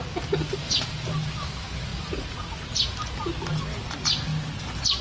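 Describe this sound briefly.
Caged quails calling.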